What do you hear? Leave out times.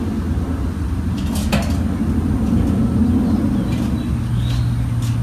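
Outdoor ambience.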